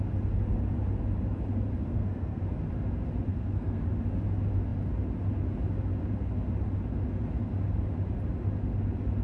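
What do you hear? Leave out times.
Steady road noise of a car travelling at motorway speed, heard from inside the cabin: tyre and engine rumble with a constant low hum.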